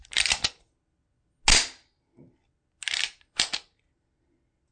Racking the slide of my 9mm Taurus G2c. Recorded indoors using a Blue-Yeti microphone. Cleaned in Audacity.